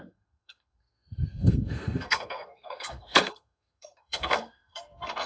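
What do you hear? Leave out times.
Freshly sawn oak boards being handled: a string of wooden knocks and scrapes.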